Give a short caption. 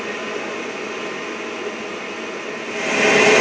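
Wainlux L6 diode laser engraver cutting a test grid in EVA foam: a steady hum and tone from its air assist and exhaust fan.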